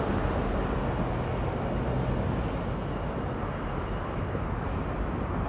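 Steady outdoor city background noise with a low, even engine drone underneath.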